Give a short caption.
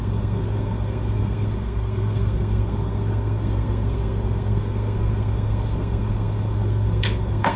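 Steady low hum.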